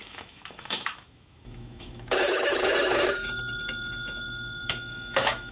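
An old-style telephone bell rings once, about two seconds in: a loud burst for about a second that then rings on and slowly fades. Two short knocks follow near the end.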